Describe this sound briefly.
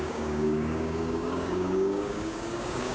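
Busy city road traffic.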